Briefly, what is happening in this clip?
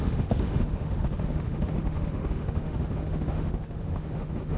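The Rolls-Royce Merlin V12 engine of a 1940 Hawker Hurricane Mk I runs as the fighter taxis, heard from the open cockpit.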